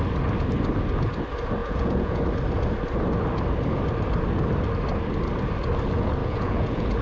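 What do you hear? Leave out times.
Steady, loud rolling and wind noise of a vehicle in motion, with a constant hum underneath.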